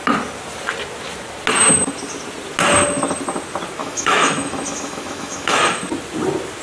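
Sledgehammer blows on the metal housing of a large electric motor: five heavy strikes about a second and a half apart, with a lighter knock after the first, each ringing and clattering briefly.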